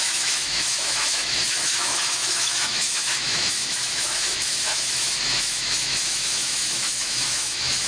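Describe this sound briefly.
Steady hiss of rushing air from a Gema powder-coating booth and OptiCenter powder centre during a colour change, with scattered clicks and knocks through the first two-thirds.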